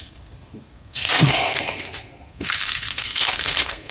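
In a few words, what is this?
plastic packet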